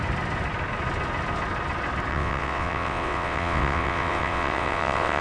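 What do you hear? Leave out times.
Engine and road noise of a moving vehicle heard from inside it, steady and growing gradually louder.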